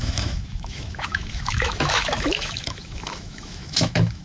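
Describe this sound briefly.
Shallow seawater splashing and sloshing irregularly as long-handled scoop nets are moved through it, with a few sharp knocks.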